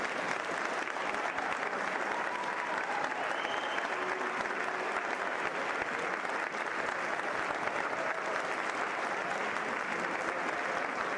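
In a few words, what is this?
applause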